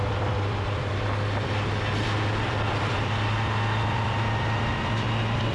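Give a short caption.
Open-wheel single-seater race car's engine running under load as it laps a track, heard close from on board: a steady deep drone with higher tones slowly rising and falling with engine speed.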